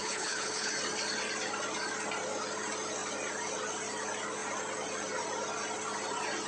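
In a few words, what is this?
drilling rig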